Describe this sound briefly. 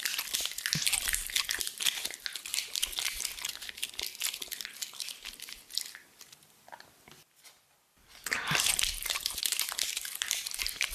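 Thin clear plastic food packaging crinkling and crackling close up as hands handle it, a dense run of crisp snaps.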